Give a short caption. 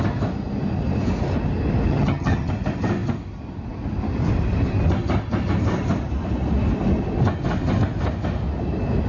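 Freight cars of a CSX train rolling past close by, their wheels clattering in quick irregular clicks over the rail joints and the crossing diamond.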